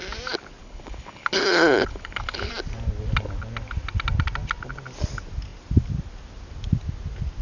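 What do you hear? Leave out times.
Close-up sounds of baboons grooming: a run of small quick clicks from lip-smacking and picking.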